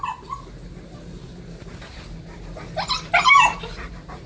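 Siberian husky puppy whining: one short whine near the start, then a louder, higher crying whine about three seconds in.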